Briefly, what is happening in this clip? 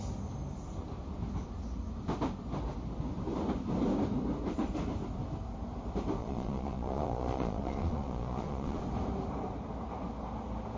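Running noise inside motor car MoHa 209-1004 of a JR East 209 series electric train under way: a steady low rumble of wheels and running gear.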